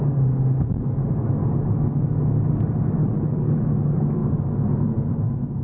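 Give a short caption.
Citroën DS3 Racing's turbocharged four-cylinder engine under way.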